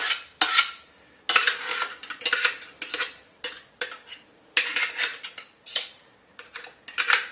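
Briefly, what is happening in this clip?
A utensil repeatedly scraping and clinking against a stainless steel mixer jug as thick fish purée is scraped out of it, in an irregular series of short scrapes and knocks.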